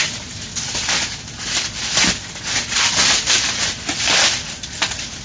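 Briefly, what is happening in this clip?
The plastic wrapping on a pallet being cut down one side and pulled at: irregular crinkling and rustling with a few sharper rips.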